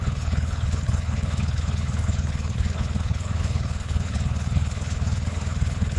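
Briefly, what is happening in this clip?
Polaris Sportsman 800 ATV's twin-cylinder engine idling steadily through a stock muffler lengthened four inches and fitted with a Benz ATV Silencer, giving a low, muffled exhaust note.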